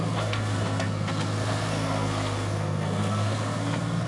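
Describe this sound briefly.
2005 Case 435 skid steer's 3.4 L three-cylinder turbo diesel running steadily while the machine is driven and turned.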